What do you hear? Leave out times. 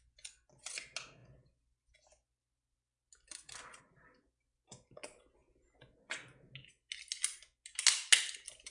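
Intermittent scratching and rustling: a Sharpie marker scribbling over address labels on cardboard shipping boxes, with the packages being handled. The sound comes in short clusters of scratchy strokes and clicks with pauses between them.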